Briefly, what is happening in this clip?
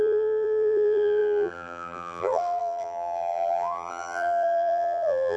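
Alaskan Malamute howling, about six long drawn-out howls in a row, each dropping in pitch as it goes, in answer to a passing ambulance's siren.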